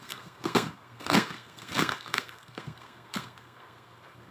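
Plastic packaging wrapped around a box crinkling and tearing as it is pulled open by hand, in several short bursts that die down after about three and a half seconds.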